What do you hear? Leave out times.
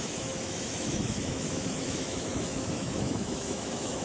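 Steady loud rushing roar of a large fire at a steel works, with flames and billowing smoke or steam, picked up on a phone microphone, with a faint steady hum underneath.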